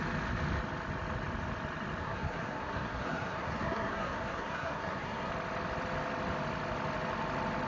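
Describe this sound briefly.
Chevy Cruze's four-cylinder engine idling steadily with the hood up, running again after a faulty coil pack.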